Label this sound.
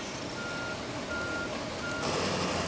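backup alarm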